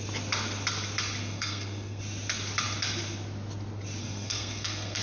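A square of red dental sheet wax is being flexed in the hands, giving about a dozen irregular sharp crackles and clicks. The wax is stiff and has not yet been softened.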